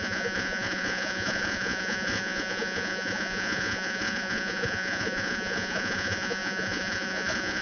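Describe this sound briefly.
Motorcycle engine running at a steady cruising speed, picked up by a camera mounted on the handlebars, together with road and wind noise. The pitch holds even throughout, with no gear changes or revving.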